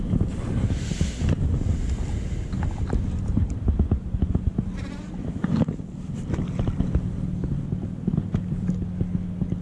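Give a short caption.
Spinning reel clicking and turning while a hooked fish is played on the line.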